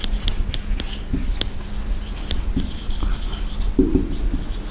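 Felt-tip marker writing on a whiteboard: a string of short, irregular strokes and ticks of the tip as a line of words is written.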